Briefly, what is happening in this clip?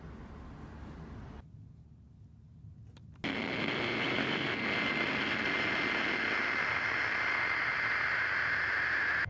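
A low rumble that swells and fades.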